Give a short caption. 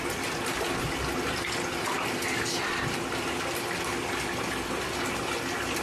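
Water running from a bathtub tap into a shallow tub in a steady rush, with small splashes as wet puppies are handled in the water.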